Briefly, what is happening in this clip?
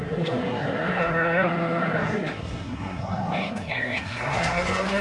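Several cattle mooing, long drawn-out calls overlapping one another.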